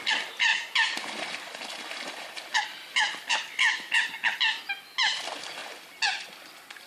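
Eurasian coots calling in a fight on the water: a dozen or so short, sharp calls in quick runs, over the splashing of water as the birds kick and flap at each other.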